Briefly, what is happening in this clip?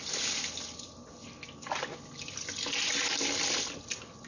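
Large wet sponges being squeezed and dunked in a plastic tub of soapy water.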